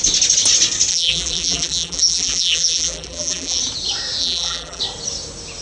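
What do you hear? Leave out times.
Background birdsong: many small birds chirping busily.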